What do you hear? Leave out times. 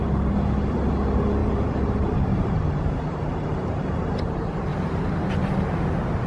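Steady low rumble of distant motor traffic, its pitch drifting slowly, with a few faint crackles from a small burning nest of dry grass and twigs.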